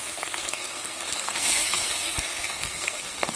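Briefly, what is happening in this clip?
Small mourala fish frying in hot oil in an iron kadai, a steady sizzling hiss with a few sharp pops.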